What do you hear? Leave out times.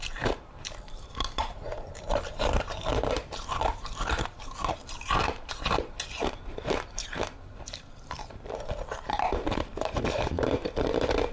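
Clear ice cubes being bitten and chewed close to the microphone: a steady run of sharp, cracking crunches.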